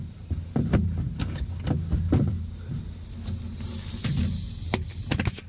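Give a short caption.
Ridgid pneumatic nailer firing nails into 2x4 roof braces.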